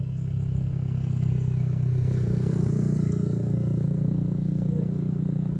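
Motorcycle engine running at a steady idle. A passing motorcycle adds to it, the engine sound growing louder about one and a half seconds in and staying loud.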